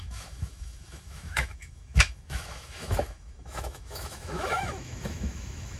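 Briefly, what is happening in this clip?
Clicks, knocks and scraping of a rifle being handled in a soft gun case. After a cut, a steady high insect buzz.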